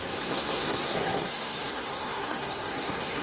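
New Year's Eve fireworks going off, a dense, steady hissing crackle that starts suddenly.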